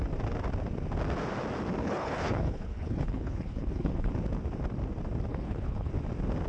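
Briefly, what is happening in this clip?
Loud, steady wind noise buffeting the microphone over the running of a vehicle, surging now and then.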